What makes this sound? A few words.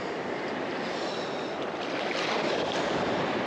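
ocean waves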